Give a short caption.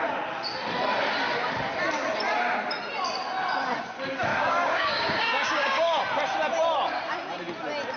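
Indoor basketball game sounds.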